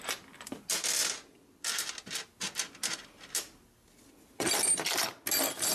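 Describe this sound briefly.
Bolts and hand tools clinking and rattling against the metal engine case as the four bolts of a cover are fitted on a Harley Sportster ironhead. The clicks come in bunches.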